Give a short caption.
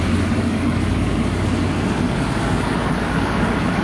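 Alstom Coradia LINT 41 (DB class 648) diesel multiple unit passing close by, its diesel engine running with a steady low hum.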